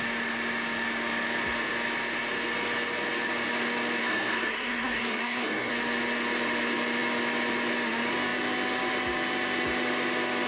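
Butterfly Hero 500 W mixer grinder running steadily on its first speed, grinding half a jar of dry rice: a constant motor whine over the rush of the blades and grain. The pitch steps up slightly about two-thirds of the way in.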